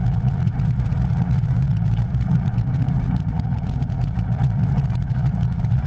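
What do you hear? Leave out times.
Rally car's engine and drivetrain running hard and steadily, heard from inside the stripped cabin, with the noise of studded tyres on ice and snow underneath.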